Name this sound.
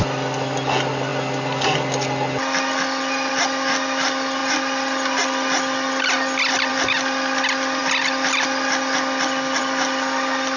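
sewing machine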